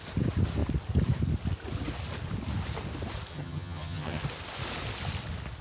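Wind buffeting the phone's microphone in gusts, over the hiss of shallow sea water washing around. Near the end the water hiss swells louder and brighter, like splashing.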